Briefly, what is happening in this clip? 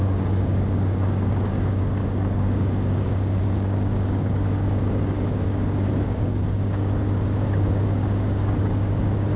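Motorcycle engine running steadily at cruising speed, a constant low hum under the rush of wind from riding along.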